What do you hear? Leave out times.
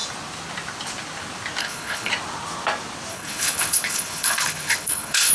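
Metal tools and parts clinking and tapping as they are handled and set down during motorcycle transmission assembly.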